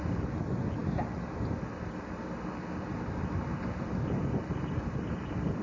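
Steady low outdoor rumble with no distinct events, the kind of noise a vehicle running nearby or wind on the microphone gives.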